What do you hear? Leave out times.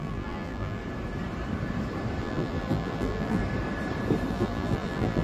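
City tram passing close by on street rails: a low rumble that grows louder as it nears.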